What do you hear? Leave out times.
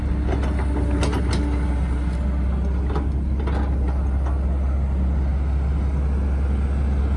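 Caterpillar E120B hydraulic excavator's diesel engine running with a steady low drone while it digs and swings mud.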